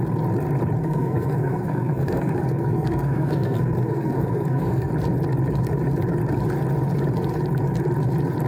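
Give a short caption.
Time ADHX gravel bike ridden on a dirt and gravel trail, heard from a camera mounted on the bike: a steady rumble of wind and tyres rolling over gravel, with scattered small clicks.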